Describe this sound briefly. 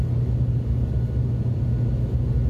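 ATR 72-500's Pratt & Whitney PW127 turboprop engines and propellers running, heard from inside the cabin as a steady drone with a whine.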